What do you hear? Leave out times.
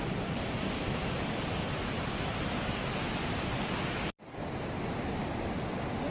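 Waterfall rushing with a steady, even roar of falling water.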